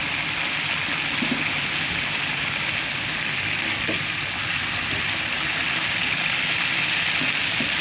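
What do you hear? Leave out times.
Chili sambal sizzling steadily as it fries in oil in a steel wok.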